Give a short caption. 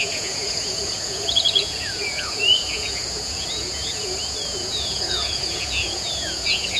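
Lakeside night chorus of crickets and frogs. Insects shrill steadily in two high bands under repeated bursts of quick chirping calls and a lower warbling chorus.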